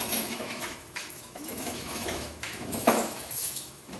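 Metal tongs and utensils clattering against plates and a tabletop grill pan: a string of irregular sharp clacks and clinks over a low background hubbub.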